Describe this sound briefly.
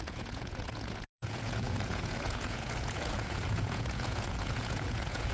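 Steady rain, an even hiss of falling drops, heard in several short takes separated by three brief dropouts. In the last take the rain falls on a clear plastic umbrella held over the microphone.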